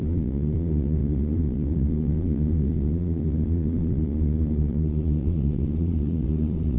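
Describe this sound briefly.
Steady, loud, low rumble of an airplane in flight, the engine and air noise heard from inside the passenger cabin.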